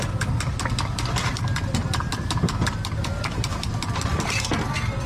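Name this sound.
egg beating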